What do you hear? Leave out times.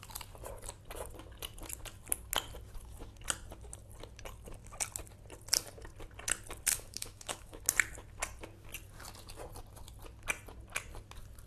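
Close-miked eating: a person chewing and biting curried prawns, a dense run of small sharp clicks with a steady low hum underneath.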